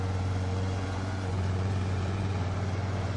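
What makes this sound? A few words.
crane engine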